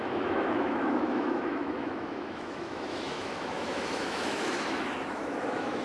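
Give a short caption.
Wide-body jet airliner's turbofan engines running loud and steady, swelling and easing a little.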